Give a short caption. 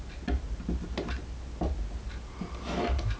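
Pencil scratching on plywood as a router base plate's screw-hole pattern is traced onto it, with small clicks and taps from the plate and tools being handled.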